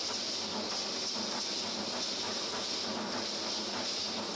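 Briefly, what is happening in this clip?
Matachines dance rattles and the reed or tin fringes of the dancers' costumes shaking together in a steady, loud hiss, with regular clicks on the beat of the dance.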